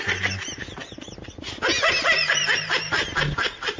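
Siberian husky vocalizing in quick runs of short, high-pitched cries: a brief flurry at the start, then a longer, louder one in the middle.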